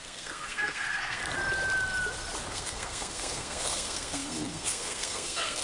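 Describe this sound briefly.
Farmyard bird calls.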